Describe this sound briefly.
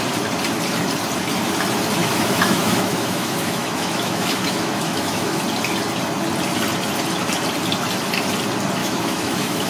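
Water spraying from a sink's spray-head faucet over hands rinsing raw clam meat.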